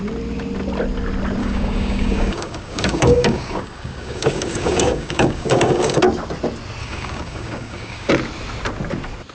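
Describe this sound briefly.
Small aluminum fishing boat on the water.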